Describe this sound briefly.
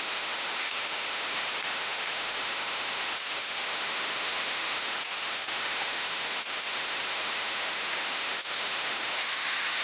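A knife cutting and trimming freshly picked wild mushrooms in the hand.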